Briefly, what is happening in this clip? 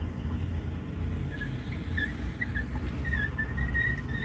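Steady low vehicle rumble.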